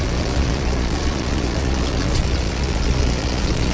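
Fish masala gravy simmering in a nonstick pan: a steady hiss with a few faint small pops.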